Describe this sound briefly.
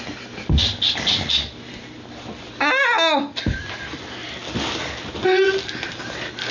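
A person struggling free of a duct-taped office chair on a carpeted floor.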